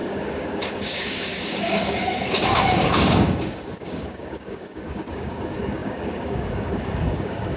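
ED4M electric train's pneumatic sliding doors closing: a hiss of air starts about a second in, then the doors bang shut about three seconds in. A steady low hum from the standing train runs underneath.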